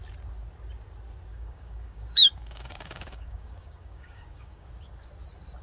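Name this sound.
jay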